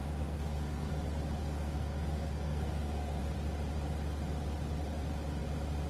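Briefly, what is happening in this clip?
Cessna 172 Skyhawk's piston engine and propeller droning steadily in flight, heard inside the cabin.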